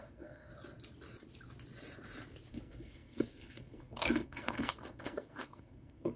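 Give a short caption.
Close-up chewing and crunching of pani puri (fuchka): crisp, hollow fried puri shells filled with green-chilli water cracking and being chewed.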